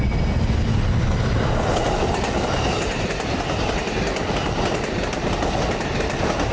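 Amtrak Pacific Surfliner passenger train passing close by. Its bilevel cars' wheels roll over the rails with a steady rumble that fills out and grows denser from about one and a half seconds in, as the cars go past.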